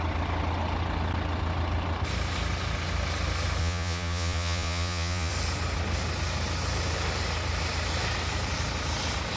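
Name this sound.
tractor engine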